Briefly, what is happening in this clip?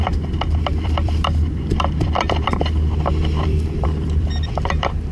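Irregular clicks, crackles and scrapes of soil and grass being pushed back into a freshly dug hole by hand, over a steady low rumble.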